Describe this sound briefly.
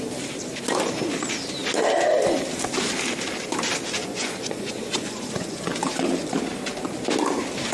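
Low murmur of a tennis crowd with a few sharp knocks of a tennis ball being bounced and struck.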